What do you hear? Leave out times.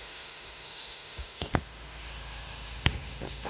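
Steady outdoor hiss with insects buzzing.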